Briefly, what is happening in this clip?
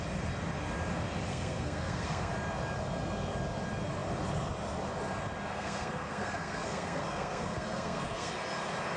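Jet engines of an Airbus A320-family airliner running at taxi power as it rolls slowly past. The sound is a steady, loud, even noise without pause.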